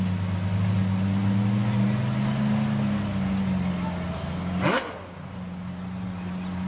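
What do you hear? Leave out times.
Ferrari 812 Superfast's V12 running at low revs as the car creeps along, its pitch rising and falling gently.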